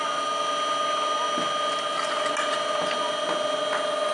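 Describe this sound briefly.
Steady mechanical whine made of a few fixed tones.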